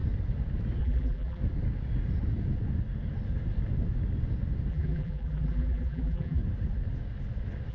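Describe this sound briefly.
Steady low rumble of an electric unicycle ride along a paved park path: wind buffeting the microphone and the wheel rolling.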